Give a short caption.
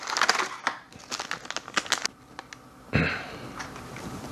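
Paper tea packet being handled and opened.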